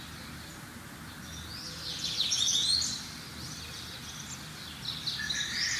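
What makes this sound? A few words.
bird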